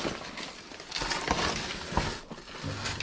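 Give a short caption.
Footsteps crunching over loose rubble and debris on a passage floor: an uneven run of crunches, scrapes and cracks with a few sharper knocks.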